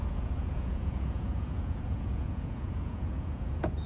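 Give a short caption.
A diesel engine idling steadily.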